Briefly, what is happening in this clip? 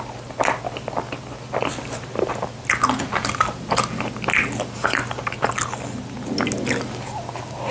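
Close-miked biting and chewing of a mocha bun with a crisp, cookie-like topping and a whipped-cream filling: irregular crunches, sticky mouth clicks and smacks.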